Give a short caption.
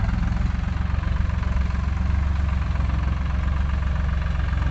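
Hattat 4x4 tractor's diesel engine running steadily, growing gradually louder through the stretch.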